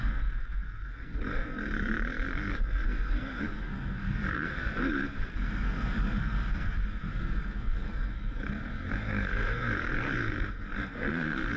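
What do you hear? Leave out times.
Honda CRF450 four-stroke single-cylinder motocross bike engine revving up and down repeatedly as it is ridden hard through a lap, heard from a helmet-mounted camera.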